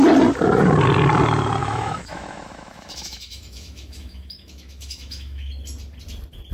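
A loud roar lasting about two and a half seconds, then faint twittering of European goldfinches.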